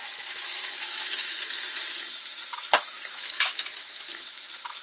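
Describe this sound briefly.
Boiling water being poured off the cooked tripe: a steady hiss of running hot water, with a few sharp knocks of the pot.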